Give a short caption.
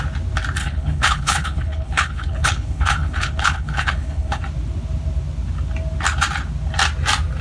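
Plastic 3x3 Rubik's cube being turned fast by hand: quick, irregular runs of clicks as its layers snap round, with short pauses between runs, while the cube is being scrambled.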